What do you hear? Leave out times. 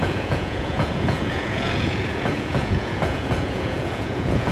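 Loaded open coal wagons of a freight train rolling past, a steady rolling noise with the wheels clicking over the rail joints throughout.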